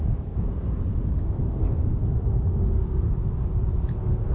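Wind buffeting the microphone: a loud, steady rough rumble, with one sharp click about four seconds in.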